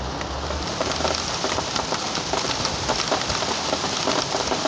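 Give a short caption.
Sleet and small hail pellets falling on pavement, parked cars and roofs: a dense, steady pattering of countless fine ticks.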